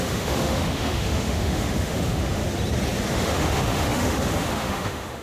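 Ocean surf breaking and washing up a sandy beach, a steady rushing that fades out near the end.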